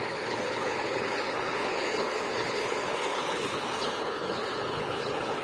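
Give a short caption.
Handheld butane torch on a gas cartridge burning with a steady rushing hiss as it heats a steel knife blade.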